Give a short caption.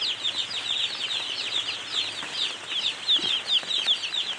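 A large flock of young chicks peeping all at once: a dense, continuous chorus of short, high, falling cheeps overlapping one another.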